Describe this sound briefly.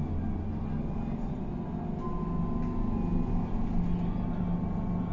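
Higer KLQ6129GQ2 city bus's diesel engine and Voith automatic transmission running under way, heard from inside the cabin, the low engine note shifting with load.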